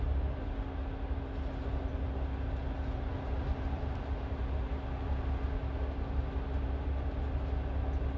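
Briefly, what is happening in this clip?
Steady low rumble of a bus's engine and tyres at cruising speed, heard from inside the cabin, with a constant hum over it.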